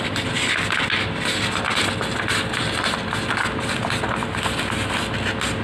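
A strip of origami paper being handled and folded by hand: irregular soft crinkles and crackles of the paper, several a second.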